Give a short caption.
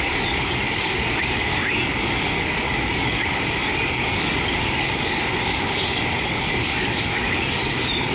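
Steady outdoor background hiss by a river.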